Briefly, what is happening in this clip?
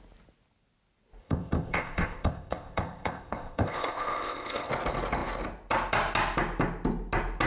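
Whole coriander seeds, black pepper, cumin, dried chili and coarse sea salt crushed with a pestle in a white ceramic mortar.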